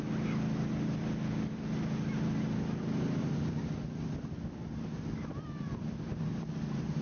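Motorboat engine running steadily under way while towing an inflatable tube, with the rush of the churning wake and wind buffeting the microphone.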